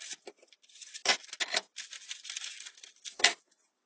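Sheets of printer paper rustling and crackling as they are handled and laid flat on a wooden board, with two sharper crackles or taps, about a second in and near the end.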